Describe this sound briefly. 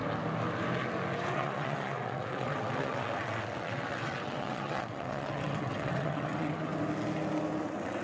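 A field of vintage caged sprint cars racing on an oval, several engines running hard at once and rising and falling in pitch.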